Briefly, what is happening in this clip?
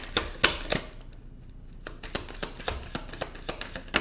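A deck of Kipper fortune-telling cards being shuffled by hand.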